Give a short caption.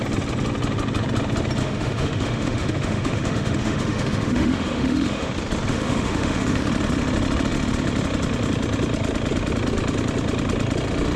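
Single-cylinder two-stroke engine of a 2021 Husqvarna TE250i dirt bike running, with brief rises in revs from the throttle several times.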